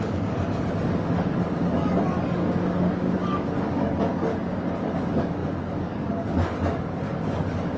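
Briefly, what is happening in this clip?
Restored vintage streetcar running along its track, heard from inside the car: a steady rumble of wheels on rails with a low motor hum.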